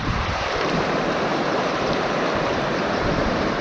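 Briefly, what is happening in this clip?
Steady rush of river current flowing over a riffle.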